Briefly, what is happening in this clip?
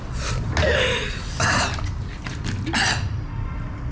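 A man coughing in a series of fits after downing a shot of rum.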